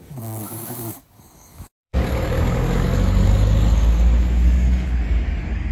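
A brief murmur of a person's voice, then a sudden cut about two seconds in to city street traffic noise with a loud, steady low rumble.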